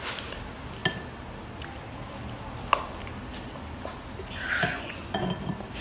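Wooden spoon tapping and scraping against a plate and a glass soup bowl while eating, a scatter of short sharp clicks, the sharpest about a half and two and a half seconds in and a busier run of taps and scrapes near the end.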